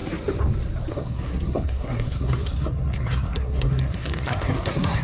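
A boat's outboard engine idling with a steady low hum. A thump comes about half a second in, and scattered light clicks and taps follow.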